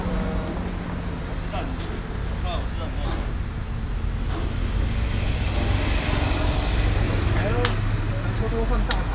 In front of the entrance convenience stores, Sony PCM D50